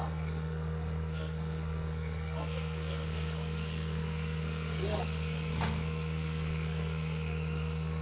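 An engine idling steadily, heard from inside a vehicle's cab, with faint short squeaks and a single sharp click about five and a half seconds in.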